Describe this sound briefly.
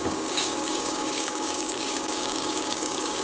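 Sliced onions frying in hot oil with urad dal and dried red chillies in a kadai: a steady sizzle full of fine crackles.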